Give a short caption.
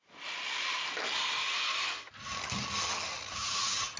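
Venetian blind being raised by its cord.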